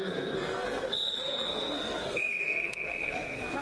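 Wrestling referee's whistle: two long steady blasts, the first higher and the second lower, starting the bout, over the chatter of spectators in the hall.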